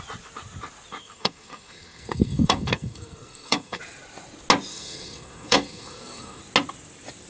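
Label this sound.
hammer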